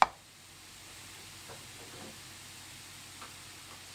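Cauliflower rice sizzling in a frying pan, a steady frying hiss, with one sharp tap of the metal spatula against the pan just after the start.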